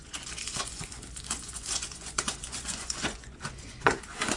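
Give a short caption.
Trading cards and foil card-pack wrappers being handled: crinkling and tearing of wrappers and cards clicking as they are sorted, in many short, irregular crackles.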